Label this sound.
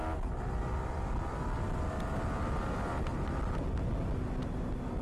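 motorcycle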